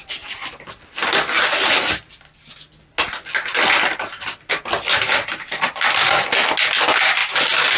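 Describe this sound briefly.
A Mattel action figure's cardboard box and plastic tray being torn open and crinkled by hand.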